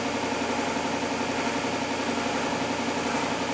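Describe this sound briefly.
Electric belt-and-disc sander running steadily.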